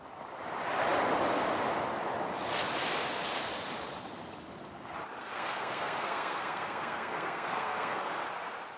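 Surf washing up a sandy beach, a steady rush of water that swells twice. It fades in at the start and fades out near the end.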